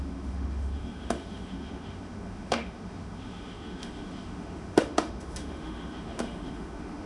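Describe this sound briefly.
Blue jay pecking seeds and nuts from a plastic dish feeder, sharp clicks at irregular intervals, with small birds chirping in the background.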